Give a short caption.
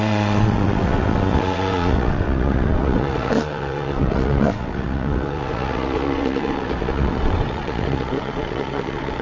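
1999 Honda CR125R's 125 cc two-stroke single-cylinder engine being ridden hard, revving up and down with the throttle.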